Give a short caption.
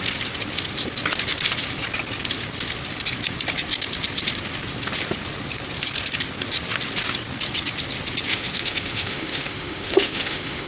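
Scissors snipping through muslin fabric: a long run of small, crisp snips, irregular and close together like patter.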